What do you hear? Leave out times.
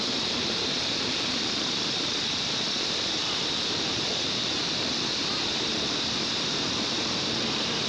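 Many riding lawn mower engines running together as the mowers are driven in a demolition derby, a loud, steady din without a break.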